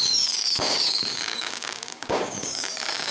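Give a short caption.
Aerial fireworks launching and bursting.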